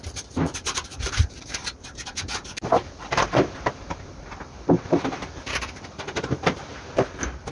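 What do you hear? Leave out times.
Hand pop-rivet gun setting rivets into thin galvanized sheet-metal body panels: irregular clicking and metallic rattling of the sheet, with a handful of sharp snaps.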